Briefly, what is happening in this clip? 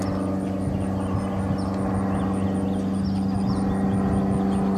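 A steady, low engine drone with no change in pitch, with a few faint, short high chirps over it.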